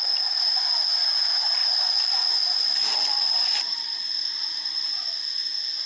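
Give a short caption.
Insects droning steadily at one high pitch.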